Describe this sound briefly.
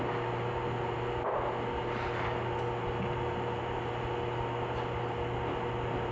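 Steady low electrical hum of room tone.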